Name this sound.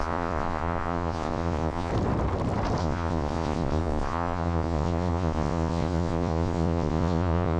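wind noise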